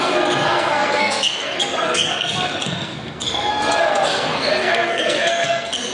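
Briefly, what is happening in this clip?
Volleyball match in a large, echoing gymnasium: many voices talking and calling out throughout, with occasional sharp knocks of the volleyball being struck and hitting the hardwood floor.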